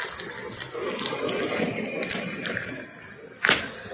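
Green-wood fire of branches crackling, with a few sharp pops, the loudest about three and a half seconds in.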